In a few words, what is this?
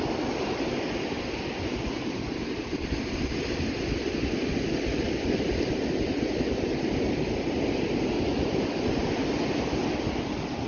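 ocean surf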